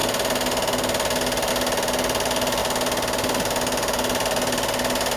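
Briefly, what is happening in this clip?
Steady whirring hum with a constant pitch over a hiss.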